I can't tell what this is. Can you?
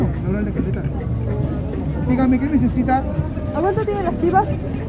Speech > Conversation / Crowd
Vendedor de grinder smoking
Vocal sound of a street vendor on a bus offering smoking grinders and in conversation with customers.
South, Chile, America, recording, field, Valparaiso, vendor